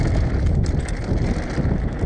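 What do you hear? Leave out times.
Mountain bike riding fast down a gravel and stone trail: tyres crunching over loose stones and the bike rattling and knocking over bumps, with wind rushing over the camera microphone.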